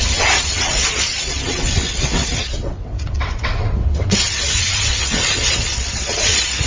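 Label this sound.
hiss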